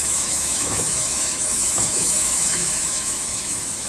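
Masala sizzling in hot oil in a cooking pot, a steady hiss, as yogurt is stirred through it with a spatula; the hiss eases off near the end.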